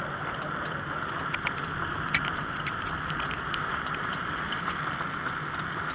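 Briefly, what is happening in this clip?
Steady rolling noise of a velomobile moving along asphalt, heard from a camera mounted on its shell: a hiss with a low hum under it and scattered light clicks and rattles.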